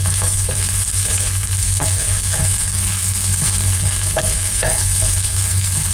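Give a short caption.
Fried rice sizzling in a nonstick frying pan as a wooden spatula stirs and turns it, with scattered soft knocks and scrapes of the spatula against the pan.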